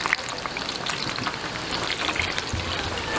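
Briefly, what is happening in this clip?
Food frying in hot oil: a steady crackling sizzle with many small pops.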